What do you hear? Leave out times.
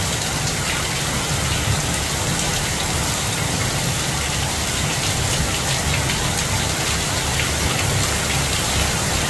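Heavy rain falling steadily: a dense hiss of countless drops with a low rumble underneath.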